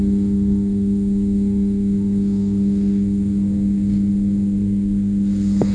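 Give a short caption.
Steady low electrical hum, one strong low tone with fainter higher tones above it, unchanging throughout.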